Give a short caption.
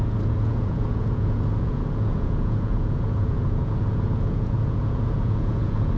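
Inside the cab of a VW T5 Transporter, its 1.9 TDI four-cylinder diesel runs under load at high motorway speed, a steady low drone with road and wind noise.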